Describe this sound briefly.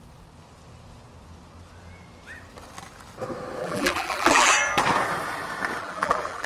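Skateboards rolling and sliding on concrete and asphalt in three separate runs, a rough scraping rush each time, with sharp clacks of the board striking the ground.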